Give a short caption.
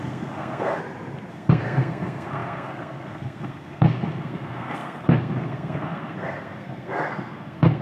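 Aerial firework shells bursting in a display.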